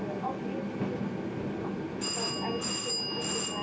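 A warning bell in a train driver's cab rings three short times, evenly spaced, a little past halfway, with a high tone lingering after the last. The train's low running noise goes on underneath.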